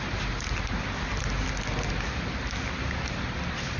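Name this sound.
plastic packaging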